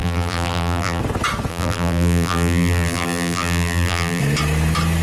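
Damaged CV joint on a Skoda Fabia's front drive shaft clicking rhythmically, a few clicks a second, as the car rolls with its front wheels turned, over the engine running. The engine's pitch rises about two seconds in. The clicking under steering lock is the sign of the worn joint.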